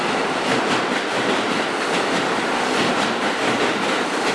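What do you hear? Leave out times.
R68 subway train pulling out of the station.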